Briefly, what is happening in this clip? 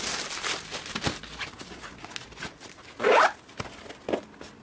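Plastic packaging wrap crinkling and tearing as it is pulled off flat-packed fabric storage boxes.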